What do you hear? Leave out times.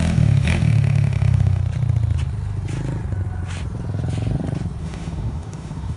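Coolster 125cc pit bike's single-cylinder four-stroke engine revving up and down as it rides by, the throttle opened hard to lift the front wheel.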